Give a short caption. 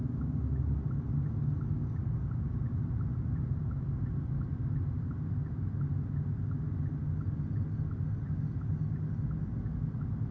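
Steady low rumble of a vehicle travelling at road speed.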